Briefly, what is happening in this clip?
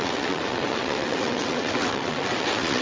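Freight train of loaded log wagons rolling past, a steady rumble with the wheels clicking over the rail joints.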